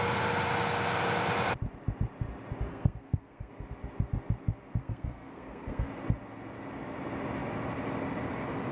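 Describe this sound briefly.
John Deere tractor with a grain cart running close by: a steady, loud engine and machinery din.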